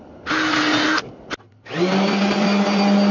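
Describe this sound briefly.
A few faint knocks of wood pieces set down on a bench.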